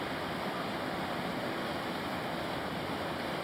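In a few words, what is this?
river rapids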